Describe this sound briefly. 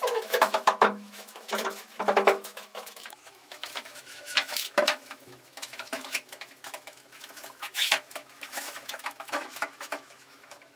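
Irregular knocks, taps and scrapes of upholstered wall panels being handled and hung on wooden wall battens.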